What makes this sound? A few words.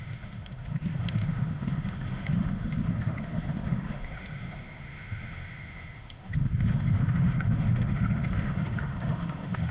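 scuba bubbles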